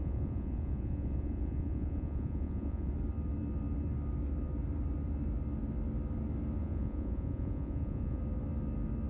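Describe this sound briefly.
Airbus A319 cabin noise during the climb after take-off: a steady, loud rumble of the turbofan engines and rushing air, with several steady whining tones from the engines riding on top.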